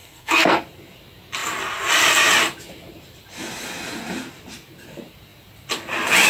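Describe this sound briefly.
Cordless drill boring a hole through a wooden vice jaw.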